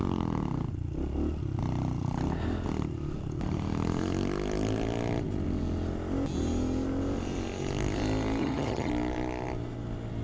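Small dirt bike engine running under way, its pitch rising and falling again and again as the throttle is opened and eased off and gears change.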